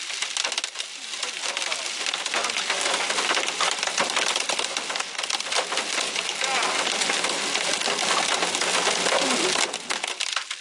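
Hailstones mixed with rain hammering on a car's roof and windshield, heard from inside the car: a dense, irregular clatter of sharp hits over a steady rush. The rush drops away suddenly about nine and a half seconds in while the hits keep coming.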